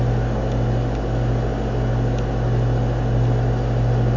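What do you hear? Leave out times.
A steady low mechanical hum runs unchanged.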